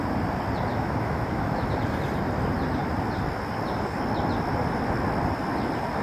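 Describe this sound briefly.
Steady outdoor rumble and hiss.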